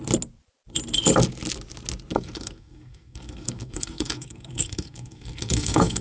20180427 Iron chain
metal, metallic, Foley, rattling, rattle, chain, prison, onesoundperday2018, iron